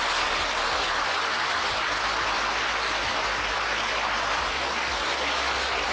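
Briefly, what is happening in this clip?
Small waterfall splashing down over rocks: a steady rush of falling water.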